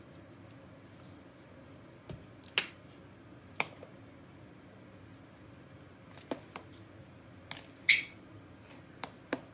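Hands mixing a ground ham mixture in a plastic bowl: a scattering of short, soft clicks and squishes at irregular intervals over a faint steady background noise.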